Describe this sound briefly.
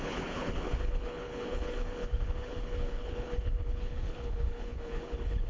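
Kubota tractor's diesel engine running under load as it pulls a disc plough through mud.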